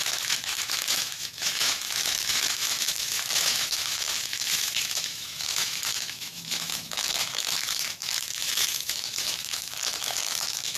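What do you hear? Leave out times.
Clear plastic piping bag crinkling as hands squeeze it, pushing small beads out onto slime in a glass dish.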